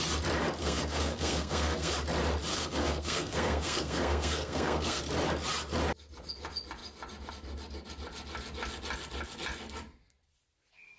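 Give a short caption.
Hand saw cutting through wood in steady back-and-forth strokes.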